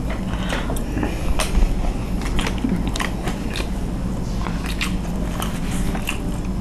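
Burger being chewed close to the microphone: crunchy bites and munching, with the loudest crunch about one and a half seconds in.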